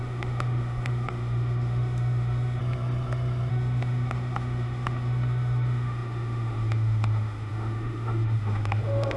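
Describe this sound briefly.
Small outboard motor on an aluminium boat running steadily at speed under the load of towing a rider, with scattered sharp clicks.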